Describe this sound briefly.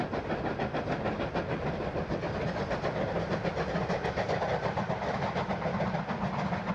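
Two GWR prairie tank steam locomotives, Nos. 5199 and 5542, double-heading a passenger train and working hard, their exhaust beats coming in a rapid, steady, overlapping chuff.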